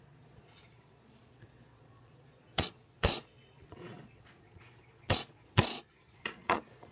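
A knife striking garlic cloves on a plastic cutting board to crush them and loosen the skins. There are six sharp knocks in three pairs, starting about two and a half seconds in.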